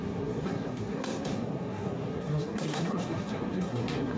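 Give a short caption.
A few sharp clicks and snaps.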